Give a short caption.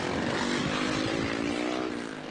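Speedway motorcycles racing, their 500 cc single-cylinder methanol engines running hard and rising and falling in pitch as they pass.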